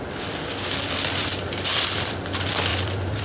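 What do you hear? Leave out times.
Footsteps crunching through deep, dry fallen leaves.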